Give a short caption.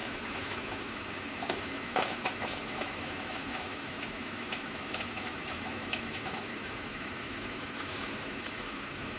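Eggplant slices dropped one at a time into a pot of cold water with sliced potatoes, giving a few short splashes and clicks over a steady high-pitched hiss.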